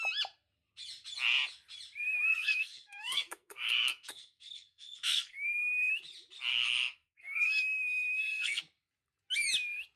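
Indian ringneck parakeets calling: harsh squawks alternate with whistles that rise and fall, two of them held steady for about a second. Quick runs of short chattering notes come near the start and again near the end.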